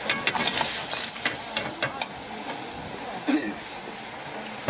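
Metal wok ladle clacking and scraping against a wok as clams in sauce are stir-fried, with a steady sizzle underneath. There is a quick run of clicks in the first two seconds and a single knock near the end.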